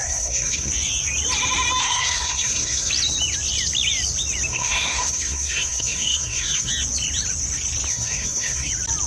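Outdoor bird and insect chorus: a steady high-pitched insect drone, like crickets, under many quick falling chirps from small birds. Two louder, lower calls stand out about one and a half and five seconds in.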